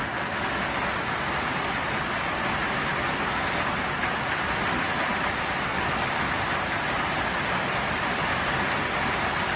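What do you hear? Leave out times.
Steady rain falling: an even, unbroken hiss of rain.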